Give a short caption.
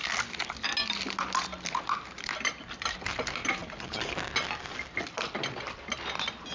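Knives and forks clinking and scraping on china plates as several people eat at a dinner table: many small, irregular clinks that come thicker in a few spells.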